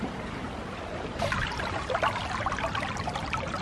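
Shallow creek running over stones: a steady trickle that gets louder and more gurgling about one and a half seconds in.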